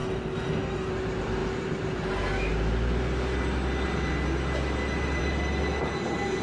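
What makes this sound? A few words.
diesel train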